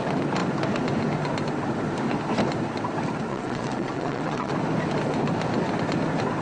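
Game-drive vehicle driving along a rough dirt track: a steady engine drone with many short clicks and rattles from the vehicle bumping over the road, one louder knock about two seconds in.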